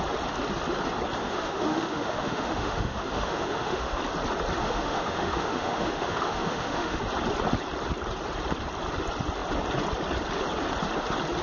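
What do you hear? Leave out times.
Shallow river rushing and splashing over rocks, a steady, even water noise with two brief drop-outs.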